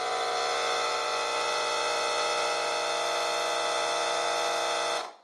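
Countertop vacuum sealer's pump running with a steady electric hum as it draws the air out of the bag, then cutting off abruptly about five seconds in.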